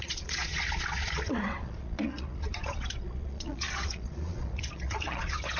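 Water poured onto potted plants, splashing on leaves and soil and dripping in irregular spatters.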